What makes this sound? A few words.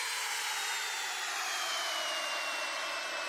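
hair dryer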